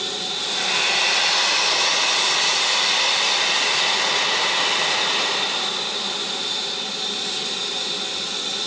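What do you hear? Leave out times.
BR Standard Class 4MT 2-6-0 steam locomotive starting a train. First comes a loud hiss of steam.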